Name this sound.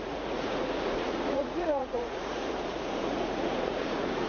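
surf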